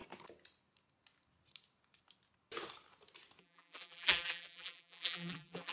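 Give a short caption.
Cardboard packaging being opened and handled by hand: tape on the box being cut.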